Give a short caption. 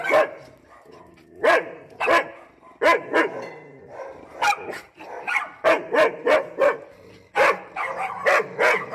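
A dog barking over and over.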